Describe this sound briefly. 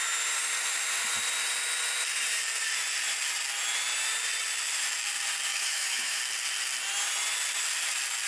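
A Dremel rotary tool with a small grinding stone runs steadily, whining at a high pitch while it grinds down the heads of the old rivets on a tractor brake shoe, so the rivets can be driven out and the worn lining removed.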